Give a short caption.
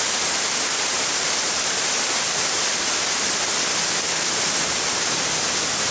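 Fountain water splashing and falling in a steady rush.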